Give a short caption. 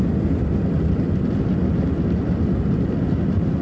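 Airbus A319 jet engines heard from inside the cabin, spooling up for takeoff.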